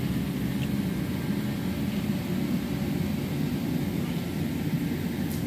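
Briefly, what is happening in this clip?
Steady, even low roar of machinery running in a large truck repair shop.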